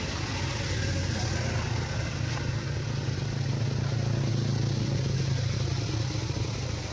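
A steady low engine drone with a constant hiss over it, unbroken throughout.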